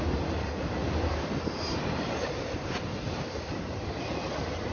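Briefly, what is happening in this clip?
Intermodal freight train of double-stack containers and trailers on flatcars passing close by, played backwards.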